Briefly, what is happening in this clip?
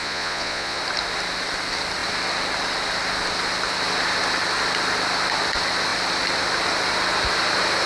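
Steady hiss of water from a garden hose running through flushing muffs on the outboard's lower unit, slowly getting louder, with a few light clicks of handling on the motor and compression tester.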